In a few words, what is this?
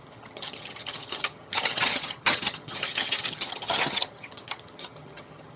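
snack wrapper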